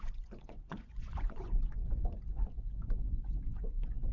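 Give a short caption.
Strong wind buffeting the microphone in a gusting low rumble, with irregular knocks of waves slapping against the boat's hull.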